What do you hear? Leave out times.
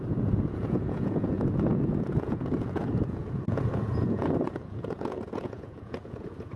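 A vehicle moving along a rough road.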